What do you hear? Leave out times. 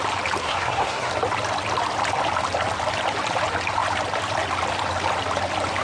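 Water trickling and splashing steadily as it circulates through a running nano reef aquarium and its filtration.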